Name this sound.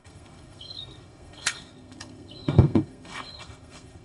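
brake work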